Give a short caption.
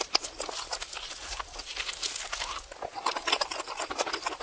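Close-miked chewing of a cheesy Philly cheesesteak, played in reverse: a dense, steady run of mouth clicks and smacks.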